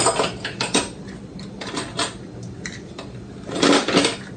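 Kitchen gadgets clattering as they are rummaged through in an open wooden drawer: a few separate knocks and rattles, the loudest a little before the end.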